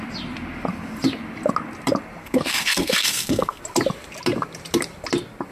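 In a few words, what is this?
pouring liquid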